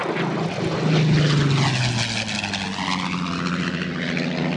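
Supermarine Spitfire's V12 piston engine droning on a low flypast. It is loudest about a second in, then its pitch drops as it passes and the drone carries on steadily.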